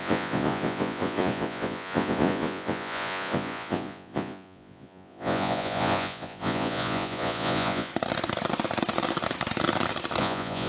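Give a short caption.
Aerial fireworks display.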